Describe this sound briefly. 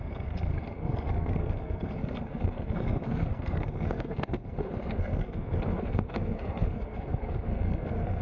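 Off-road vehicle driving along a dirt road, heard from a camera on its hood: a steady low engine and road rumble with wind on the microphone.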